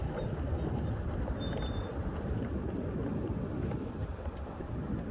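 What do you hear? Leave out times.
Razor 750 W e-bike's electric motor whining.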